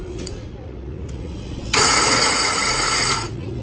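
Small electric burr coffee grinder running on setting 5 of 8, with a loud burst of grinding noise for about a second and a half in the middle over a steady motor hum.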